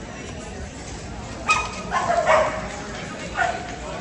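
A dog barking a few short times, starting a little before halfway through and again near the end, over a background murmur of voices.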